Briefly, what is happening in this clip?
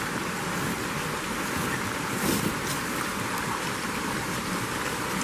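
A small stream running: a steady rush of flowing water.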